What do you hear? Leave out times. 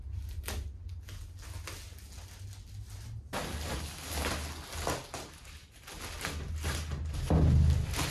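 Clear plastic wrap being pulled off a large stretched canvas and crumpled, crinkling and rustling.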